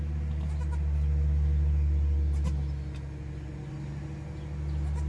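A steady low engine-like hum, easing off briefly in the middle, with faint goat bleats over it.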